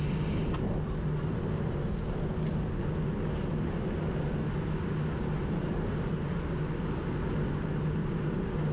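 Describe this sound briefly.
Steady wind noise buffeting an action camera's microphone while riding a bicycle, a loud low rumble that never lets up.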